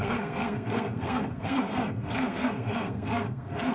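Dodge D300 truck engine cranking on its starter motor without firing, a whirr that rises and falls about three times a second, with a short pause near the end. A hand is held over the carburettor throat to choke it and draw fuel in an engine that has stood unused for about twenty years.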